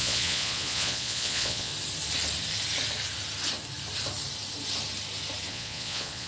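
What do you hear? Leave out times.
Soya chunks frying in masala in a kadhai, a steady sizzle, while a spatula stirs them through with occasional soft scraping strokes.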